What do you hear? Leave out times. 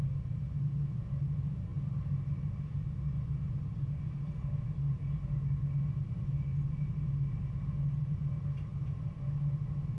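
Stadler GTW diesel-electric multiple unit running along the line: a steady low drone of the engine and wheels on the rails.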